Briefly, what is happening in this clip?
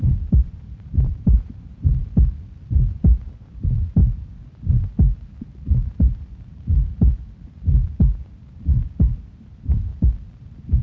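Low thumps repeating steadily in an even, heartbeat-like pulse, with no other sound over them.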